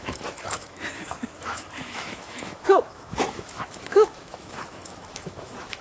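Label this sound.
dog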